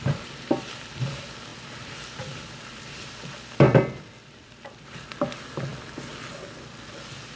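Diced onion, carrot and potato sizzling in butter in a cast-iron skillet, with a wooden spoon stirring and scraping through them. A few short knocks are heard, the loudest about four seconds in.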